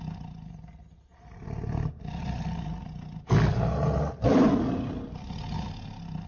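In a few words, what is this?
tiger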